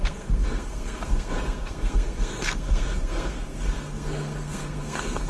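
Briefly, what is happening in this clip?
Footsteps on a rocky dirt trail with camera-handling rumble and a few sharp knocks.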